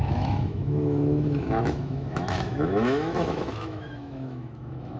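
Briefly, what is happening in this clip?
Car engines revving and accelerating hard several times, each time rising steeply in pitch.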